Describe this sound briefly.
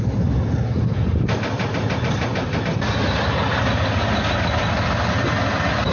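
4x4 truck engine running with a steady low rumble, the sound changing abruptly a few times.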